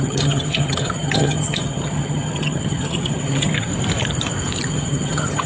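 People chewing rice and dal while eating by hand from steel plates: quiet mouth sounds with scattered small clicks, the sharpest about half a second in.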